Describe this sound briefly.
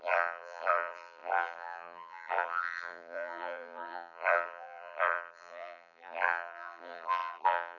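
A pack of dogs barking and yelping over and over, excited barking at a snake they are attacking.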